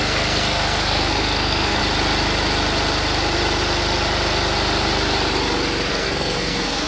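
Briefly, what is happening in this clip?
High-compression diesel engine converted to run on woodgas, running steadily with no sign of knock.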